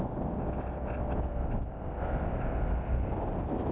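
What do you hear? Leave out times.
Wind rushing and buffeting over the microphone at downhill speed, over a steady rolling noise from longboard wheels on tarmac.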